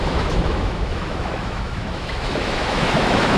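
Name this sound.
ocean waves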